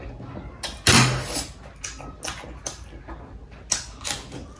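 Close-up eating noises: a loud slurp of instant ramen noodles about a second in, followed by short wet chewing clicks, then crisp crunches of biting into a raw lettuce leaf near the end.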